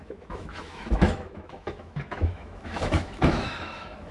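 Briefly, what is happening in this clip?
Irregular thumps and knocks of a large cardboard box being carried down carpeted stairs.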